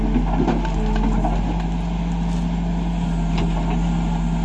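Case 770 backhoe loader's diesel engine running steadily as the backhoe arm dumps its load and swings back into the pit. There are a few brief knocks in the first second.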